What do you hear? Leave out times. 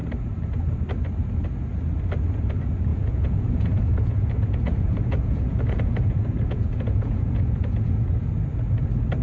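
City bus heard from inside while driving: a steady low engine and road rumble.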